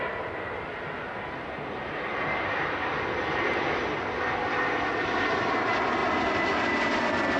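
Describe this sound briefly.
Airbus A320-200 twin jet engines at approach power as the airliner flies low overhead on final approach.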